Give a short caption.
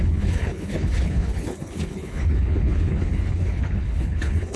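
Mauritanian SNIM iron ore train rolling along, heard from on top of a loaded ore wagon.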